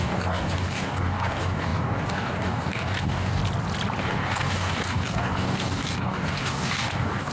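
Footsteps wading through shallow standing floodwater, a run of irregular splashes and sloshes that stops near the end as the walkers step out onto dry ground.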